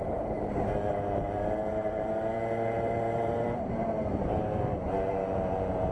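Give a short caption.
Rotax Max 125 EVO single-cylinder two-stroke kart engine at racing speed, heard from onboard. Its revs repeatedly climb in long rising whines and drop sharply, over and over, as the kart accelerates out of corners and brakes into the next.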